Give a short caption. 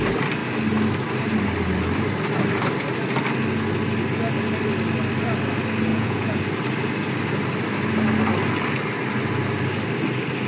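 Caterpillar backhoe loader's diesel engine running as its rear arm digs debris out of a canal. The engine note strengthens at intervals as the hydraulics work.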